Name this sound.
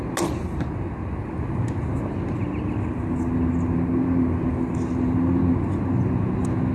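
bow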